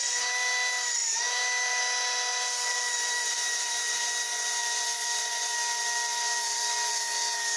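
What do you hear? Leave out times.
Air-powered belt file (Dynafile) starting abruptly and running at a steady high whine, its pitch dipping briefly a couple of times.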